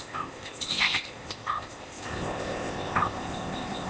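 Flamingos calling in short nasal honks, with one brief higher burst of calls about a second in. About halfway through a steady low hum comes in under the calls.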